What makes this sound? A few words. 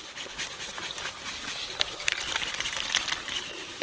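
bottle shaking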